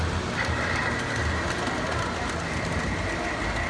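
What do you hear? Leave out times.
Electric model trains running around a layout's track: a steady rumble of wheels and motors.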